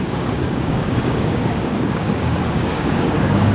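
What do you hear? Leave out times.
Saen Saep canal passenger boat's diesel engine running with a low drone as the boat moves along the canal, over churning water.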